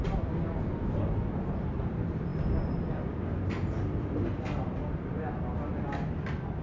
A group of middle-aged people playing cards and chess, In Park
Sony Hi-MD MZ-RH1 +Sony ECM-MS907